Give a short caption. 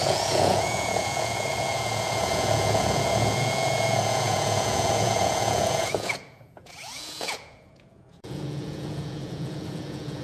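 Cordless drill boring through a round wooden disc.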